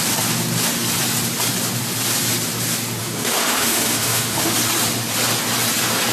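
Plastic bubble wrap rustling and crinkling as it is pulled apart and stuffed into a cardboard box, with a louder crinkle about three seconds in.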